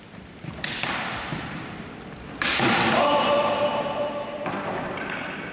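Two longsword blades clashing in a bout: a sharp hit about half a second in, then a louder clash near the middle whose ring is held for about two seconds.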